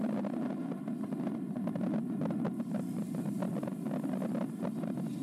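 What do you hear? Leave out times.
Wind buffeting the microphone over a steady low rumble, with no pauses or breaks.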